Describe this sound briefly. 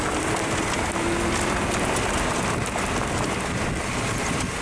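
A motor vehicle's engine running as it drives over rough, grassy ground, its engine note rising and falling a little, with wind buffeting the microphone.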